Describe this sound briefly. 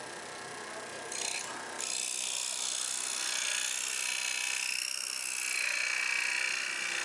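Electric scroll saw running with its blade cutting through a thick wooden block.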